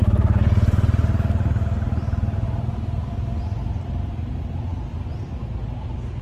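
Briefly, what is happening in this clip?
A motor vehicle passing by.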